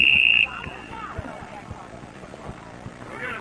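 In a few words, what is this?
whistle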